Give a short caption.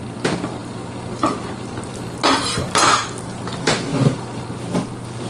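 Food-prep handling sounds: a kitchen knife cutting grilled eel and tapping on a wooden cutting board, with scattered clicks and a rustle of paper towel.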